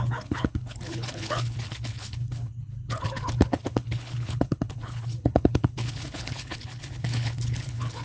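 Plastic parcel packaging crinkling and tearing as it is handled and opened, in many short rustles and clicks over a steady low hum.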